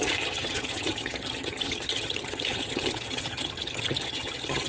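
Chicken apritada in tomato sauce simmering in a pan on a gas burner: faint, steady bubbling and sizzling as the sauce reduces, with a few small ticks.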